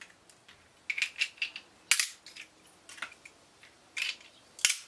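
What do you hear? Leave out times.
Walnuts being shelled by hand: a long, irregular run of sharp cracks and snaps as the shells break and pieces are picked off, with kernels dropping into a stainless steel bowl.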